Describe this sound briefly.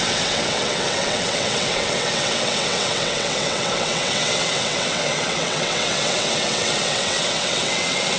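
Bell 407 helicopter's Rolls-Royce 250 turboshaft starting up.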